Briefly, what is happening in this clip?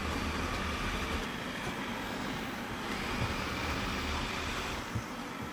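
360 S9 robot vacuum and mop running on a hardwood floor.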